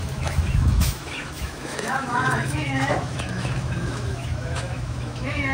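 A voice calling out from a distance: one long wavering call about one and a half seconds in and a shorter one near the end.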